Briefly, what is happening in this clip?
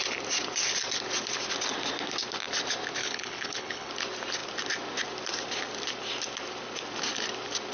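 Foil origami paper crinkling and crackling as fingers fold, press and pop out its creases: irregular small sharp clicks and rustles.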